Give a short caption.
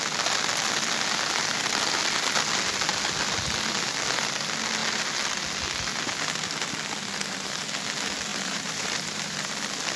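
Steady rain falling, a continuous even hiss with no let-up.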